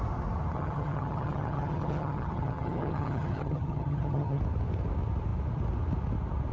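A car driving at speed, heard from inside: steady, loud road and wind noise.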